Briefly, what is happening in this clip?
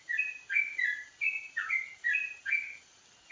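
Yellow-vented bulbul (trucukan) singing loudly.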